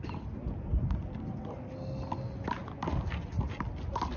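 Handball rally: a small rubber ball slapped by hand and smacking off a concrete wall, several sharp slaps a second or so apart.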